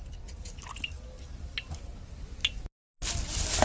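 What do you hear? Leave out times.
Cooking oil poured in a thin stream into a large empty kadai, faint, with a few small clicks.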